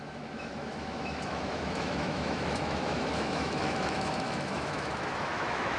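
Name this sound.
diesel locomotive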